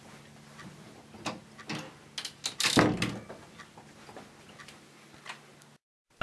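Footsteps and knocks as people walk past through a doorway over a low steady hum, with one loud thump about two and a half seconds in. The sound drops out completely for a moment near the end.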